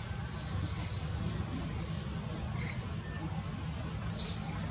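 Forest ambience: a small bird gives short, high chirps, about four of them one to two seconds apart, over a faint steady insect hum.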